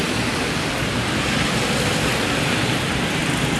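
Steady outdoor background noise: a low rumble with an even hiss over it, with no distinct events.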